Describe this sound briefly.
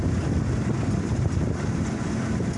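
A cumin threshing machine running steadily, with a constant mechanical drone and a hiss of cumin seed pouring from its outlet chute onto a pile of seed.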